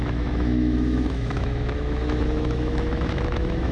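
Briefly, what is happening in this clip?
BMW GS Adventure motorcycle engine under way, with heavy wind rush on the microphone.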